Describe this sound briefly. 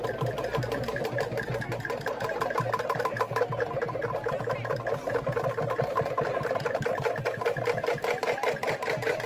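Traditional Langoron dance of Matupit Island, Papua New Guinea: a group of men chanting together over a fast, even percussive clatter.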